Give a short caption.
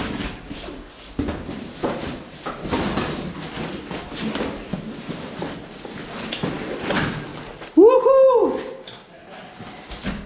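Rustling clothing and clinks and knocks of caving rope gear (descender, karabiners) as a caver handles a rope at the head of a shaft, with indistinct voices.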